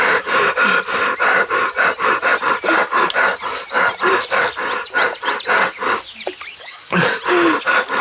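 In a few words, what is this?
breathing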